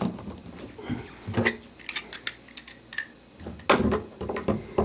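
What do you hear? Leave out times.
Handling noises of PVC fittings and brass ball valves being fitted together: scattered clicks, taps and knocks of plastic and metal parts.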